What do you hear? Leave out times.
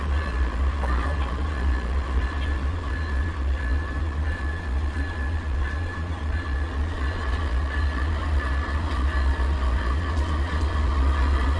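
Amtrak locomotive running, a steady low rumble with a faint steady whine over it.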